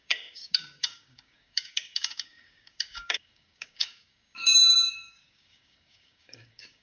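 Hand tools clicking and clinking against the valve rocker and tappet adjuster of a motorcycle engine while the valve clearance is set: a quick run of sharp metallic clicks, then one loud ringing metallic clang about four and a half seconds in.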